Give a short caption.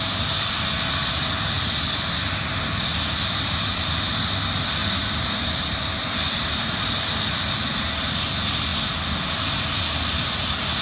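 Eurocopter EC135 helicopter's twin turbines and rotor running steadily on the ground after landing: an unbroken turbine whine over steady rotor noise.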